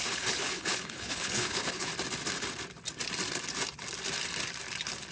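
Paper food wrapping crinkling and rustling as it is handled, with many small crackles throughout.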